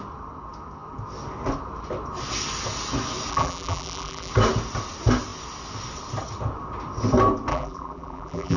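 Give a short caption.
Dishes and pots clinking and knocking irregularly at a kitchen sink, over a steady faint hum.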